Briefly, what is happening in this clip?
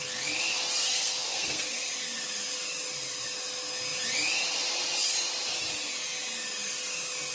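Wet/dry shop vacuum switching on and spinning up, running at a steady pitch with three brief louder surges.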